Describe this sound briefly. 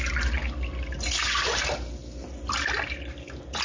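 Water poured from a cup into an aluminium pot over raw rice, in about four separate pours: four cupfuls of water being added to cook the rice.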